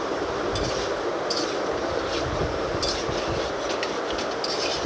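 A spatula scraping and clinking against a pan as chicken pieces are stirred in a thick spice masala, the browning (kosha) stage of a chicken curry. The scrapes come irregularly, a few seconds apart, over a steady rushing hiss.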